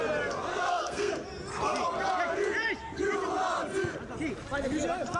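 Several men shouting and calling out over one another, the voices of players and spectators at a minifootball match.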